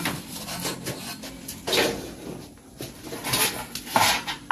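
Scattered knocks and scrapes, about five of them spread irregularly across a few seconds.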